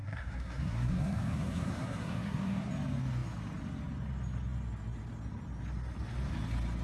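Engine of a flat-fender Willys Jeep pulling up a steep rock slope under load, revving up about half a second in, holding for a couple of seconds, easing off, then rising again near the end.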